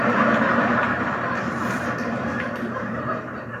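Theatre audience laughing, a steady wash of laughter that slowly dies down, heard through a television's speaker.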